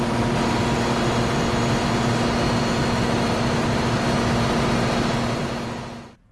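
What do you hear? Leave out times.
Caterpillar 2.25-megawatt diesel generator sets running at a steady speed: a loud, even engine noise with a steady hum.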